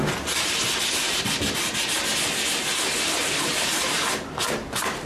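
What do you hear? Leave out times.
Hand sanding of a bare wooden guitar body with a sanding block: back-and-forth scratchy strokes of abrasive paper on wood.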